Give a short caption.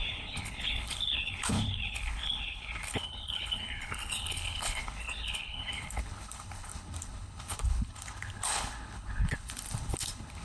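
Clear plastic shrink-wrap being torn and peeled off a pack of paper booklets: irregular crinkles and sharp snaps.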